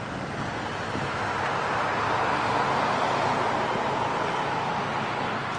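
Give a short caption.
A car passing by.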